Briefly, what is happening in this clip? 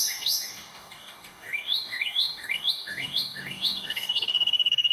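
A songbird singing.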